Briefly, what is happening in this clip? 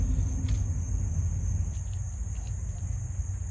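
A steady, high-pitched chorus of insects over a low, fluctuating rumble.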